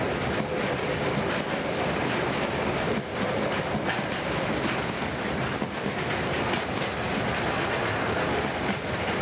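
Container flat wagons of a long freight train rolling past at speed close by: a steady, loud rumble of steel wheels on the rails.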